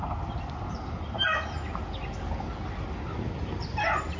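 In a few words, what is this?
clicks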